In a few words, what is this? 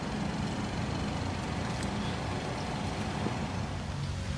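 vehicle engine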